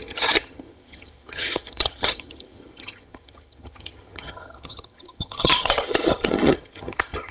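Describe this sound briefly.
Close-up crunching and chewing as spicy crab is bitten from the shell, close to a clip-on microphone. The bites come in irregular bursts.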